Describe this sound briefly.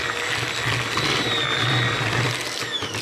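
Breville electric hand mixer running at speed, its silicone-tipped beaters whirring through loose cream cheese cookie batter in a stainless steel bowl, with a steady motor whine.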